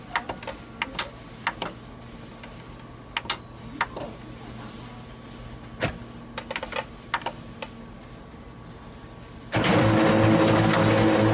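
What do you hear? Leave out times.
HP LaserJet laser printer running its paper path test: motors and paper-feed rollers running with a steady hum and frequent clicking.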